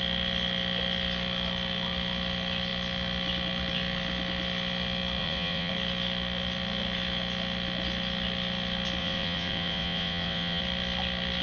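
Saltwater aquarium pumps and filtration equipment humming steadily, a constant hum made of several steady tones.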